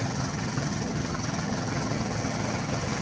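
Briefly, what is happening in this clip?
Helicopter taking off and flying overhead.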